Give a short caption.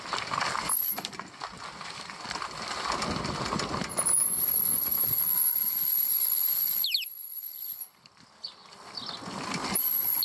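Bicycle rolling over rough ground and pavement, its front basket and frame rattling.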